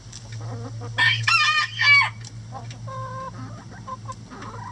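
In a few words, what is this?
chicken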